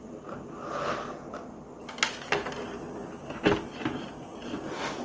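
Hard plastic clicks and knocks as a white T5 LED batten light fixture is handled and laid down on a table, the loudest knock about three and a half seconds in, after a soft rustle about half a second in.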